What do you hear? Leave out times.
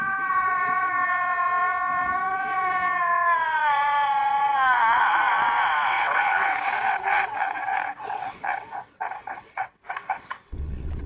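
A man wailing loudly in distress.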